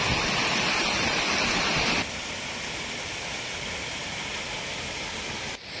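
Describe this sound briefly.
Steady rush of a rocky river's rapids, water pouring over boulders.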